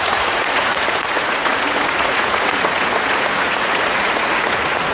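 Concert audience applauding steadily, a dense, even patter of many hands clapping.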